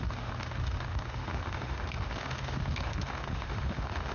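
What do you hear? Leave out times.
Rain falling: an even hiss with many scattered sharp drop ticks over a steady low rumble.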